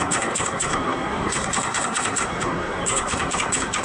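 A mechanical keyboard's A key, fitted with a thin PBT keycap, is typed in three quick runs of rapid keystrokes with short pauses between. The clicks sound lighter because the keycap is thinner.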